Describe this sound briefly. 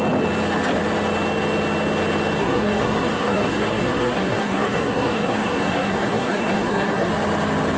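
Bobcat T590 tracked skid steer's turbocharged Kubota V2607 four-cylinder diesel running steadily as the machine drives across gravel.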